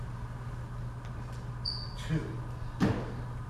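Steady low hum of a large room, with a short high squeak about two seconds in and a sharp knock just after three seconds.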